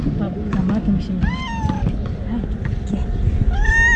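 Tabby-and-white stray cat meowing twice: a short call about one and a half seconds in that rises and falls in pitch, then a second meow starting near the end.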